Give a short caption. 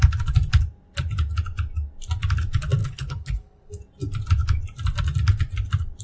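Typing on a computer keyboard: quick runs of keystrokes, broken by a few short pauses.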